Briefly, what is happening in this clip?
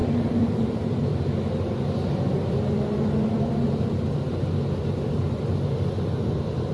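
A steady low rumble with a faint hum in it.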